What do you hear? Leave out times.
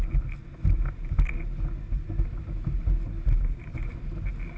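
Windsurf board planing fast over choppy water, with wind buffeting the rig-mounted action camera's microphone and frequent sharp slaps of spray and chop on the board.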